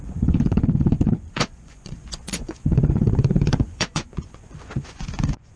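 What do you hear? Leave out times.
Metal parts of a Midland truck air compressor being handled in a vise: scattered clinks, knocks and scrapes.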